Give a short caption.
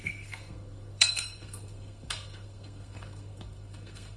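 Kitchen utensils clinking and knocking against ceramic bowls and plates, about a dozen sharp clinks.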